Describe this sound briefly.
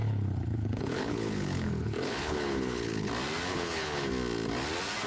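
Yamaha 135LC's single-cylinder four-stroke engine running through a Red Leo 'siput' open exhaust.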